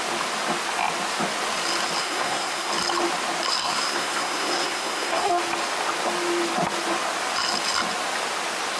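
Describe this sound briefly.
Water rushing and hissing past a Musto Skiff's hull as it sails, with scattered knocks and clicks from the boat.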